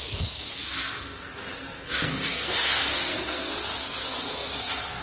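Blackboard duster wiping chalk off a chalkboard: a dry rubbing hiss in several strokes, loudest about two to two and a half seconds in.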